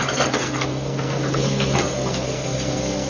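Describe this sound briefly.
Diesel engine of a Sumitomo S265 excavator running steadily under load while digging a drainage trench, with irregular knocks and clatter as the bucket scrapes and scoops stony soil.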